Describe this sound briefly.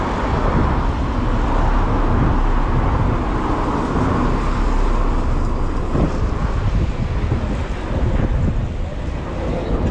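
Wind rushing over the microphone of a moving bicycle-mounted action camera, with city traffic and tyres on a wet road beneath it.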